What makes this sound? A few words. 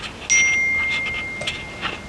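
chime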